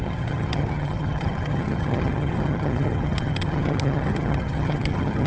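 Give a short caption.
Road bike rolling along a rough paved dike path: heavy wind buffeting on the microphone and tyre rumble, with a constant patter of small clicks and rattles from the bumpy surface.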